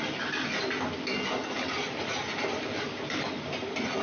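A metal spatula stirring and scraping a thick spice paste around a metal kadai, with the spatula clicking against the pan every so often.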